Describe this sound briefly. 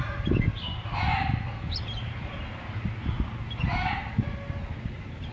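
Red-whiskered bulbul calling in short chattering phrases at irregular intervals, over a steady low rumble.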